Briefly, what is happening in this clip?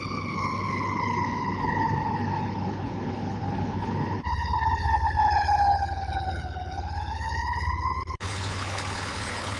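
Fire truck sirens wailing.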